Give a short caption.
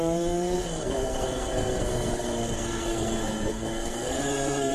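Yamaha RX-King's two-stroke single-cylinder engine through a B2M racing exhaust, under way.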